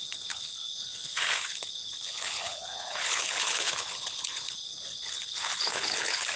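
Night insects, crickets, chirring steadily at a high pitch, with irregular crunching and rustling of footsteps through dry leaf litter.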